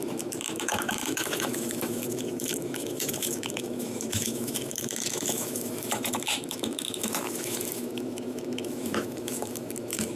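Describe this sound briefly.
Flat-blade screwdriver prying at the seam of a weathered plastic Petrainer shock-collar housing: irregular sharp clicks, cracks and scraping as the blade works the case, over a steady low hum.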